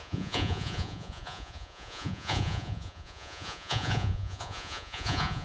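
Pipe wrenches straining at a tight threaded boiler pressure relief valve: four pulls about a second and a half apart, each a clunk followed by metal scraping and grinding as the jaws bite and the fitting resists.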